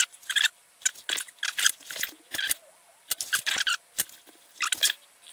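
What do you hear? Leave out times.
Fingers handling a Pentax 67 viewfinder and working light-seal strips into place along its edges: irregular short scratchy rustles and scrapes with brief pauses between them.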